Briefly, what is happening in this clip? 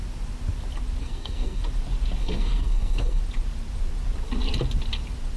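Handling noises at a plastic cooler.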